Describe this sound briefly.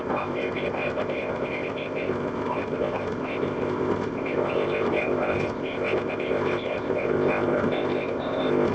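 AM news-radio broadcast audio with a sharp upper cut-off, carrying a steady, indistinct hash of sound with no clear words.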